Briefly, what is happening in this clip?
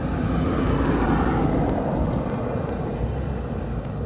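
A car drives past on the road.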